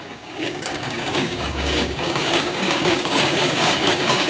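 Tupperware Speedy Chef, a hand-cranked whisk, being cranked to whip cream: a rapid mechanical whirring clatter of its gears and beaters. It starts soft and grows louder over the first couple of seconds as the cranking speeds up, then runs on evenly.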